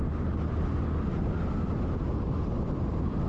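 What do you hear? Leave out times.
MAN LE 280 B 4x4 truck driving at a steady pace, its engine and road noise a constant low rumble, with wind buffeting the microphone.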